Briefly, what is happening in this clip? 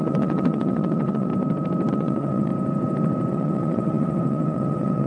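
A helicopter in flight, heard from on board.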